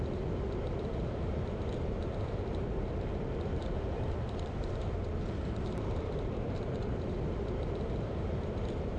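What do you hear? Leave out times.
Riding noise from a moving motorbike: wind rushing over the microphone mixed with engine and tyre noise.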